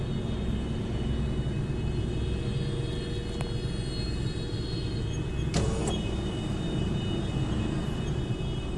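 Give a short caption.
Rumble of jammed car traffic idling and creeping through a junction.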